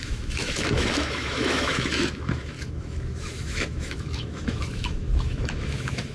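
A thrown magnet-fishing magnet hits the river with a sharp plop about a second in, followed by a brief splash. Scattered clicks and rustling follow as the wet rope is hauled back in hand over hand.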